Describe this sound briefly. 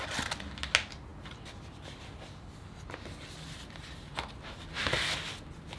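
Paper rustling and crinkling as a folded paper envelope is opened and unfolded by hand, in irregular bursts with a few sharp clicks.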